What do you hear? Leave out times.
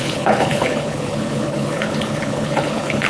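Hot water pouring from an electric kettle in a thin, steady stream into a stainless steel bowl of braids wrapped in plastic bags. A few faint clicks.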